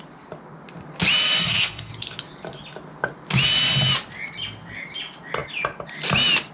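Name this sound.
power drill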